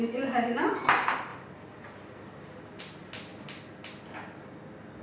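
A metal whisk tapped four times against a metal cooking pot: quick, sharp, ringing clinks, a little over one second in all, about three seconds in, after a brief scrape in the pot.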